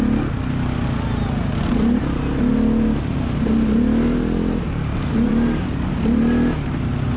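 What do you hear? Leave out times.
ATV engine running while riding, its pitch rising and falling again and again as the throttle is worked, over a steady low rumble.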